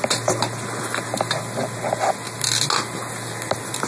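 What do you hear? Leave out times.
Handling noise: scattered light clicks and taps.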